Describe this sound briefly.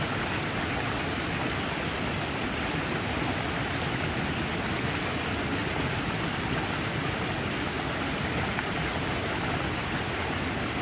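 Rain-swollen creek rushing over rapids: a steady, full water noise.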